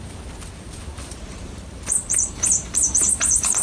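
Rapid series of very high-pitched squeaks, several a second, each a quick rise and fall in pitch, starting about halfway through after a faint, quiet first half.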